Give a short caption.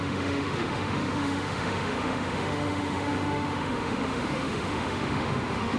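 Volvo EC210B excavator's diesel engine running steadily under digging load, its note shifting as the hydraulics work the boom and bucket through frozen dirt.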